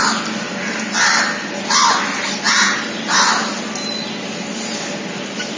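A crow cawing five times in quick succession over the first three and a half seconds, over a faint steady low hum.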